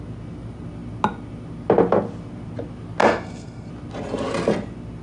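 Several knocks and clunks as a glass measuring cup of melted soft plastic is handled over an aluminium mold and set down on a wooden table; the loudest, a sharp clunk with a short ring, comes about three seconds in. A brief rustle follows.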